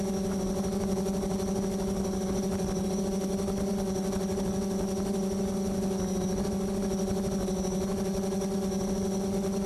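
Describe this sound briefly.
Multirotor drone hovering, its propellers giving a steady, unchanging hum.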